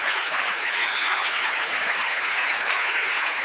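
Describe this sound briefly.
Audience applauding steadily after a string orchestra performance.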